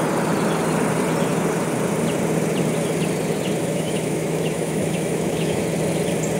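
Outdoor ambience: a steady low rumble with a high, steady insect buzz and a run of short bird chirps in the middle.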